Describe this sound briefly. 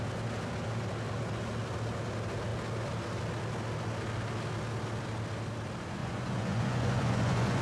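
Farm machinery running steadily: a low engine hum under a broad hiss.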